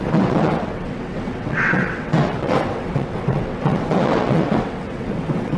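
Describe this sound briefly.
Teacup puppies romping inside a wire playpen: a run of irregular knocks and thumps.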